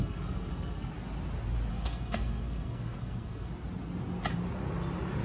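Steady low background rumble, with a few sharp plastic clicks, two close together about midway and one more near the end, as the inkjet printer's plastic parts and ink tubing are handled.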